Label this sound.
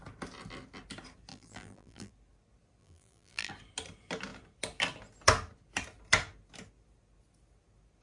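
marble run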